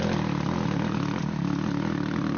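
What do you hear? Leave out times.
Motorcycle engine running and revving up and down over rough ground, with clattering and scraping.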